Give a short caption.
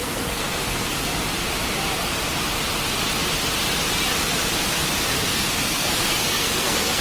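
Steady rushing of water cascading through a forced-draught cooling tower's fill.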